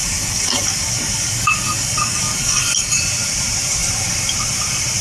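Mustard seeds crackling in hot sesame oil in a stainless steel kadai during tempering. A few sharp pops come about a second apart, some with a small metallic ring from the steel pan, over a faint steady sizzle of the oil.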